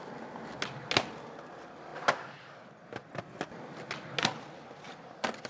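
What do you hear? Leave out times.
Skateboard wheels rolling over rough street pavement, broken by many sharp pops and smacks as boards are popped off the tail and land, several tricks in a row.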